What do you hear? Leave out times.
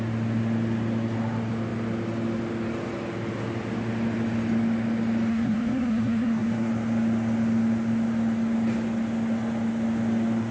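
Steady machinery hum aboard a ship.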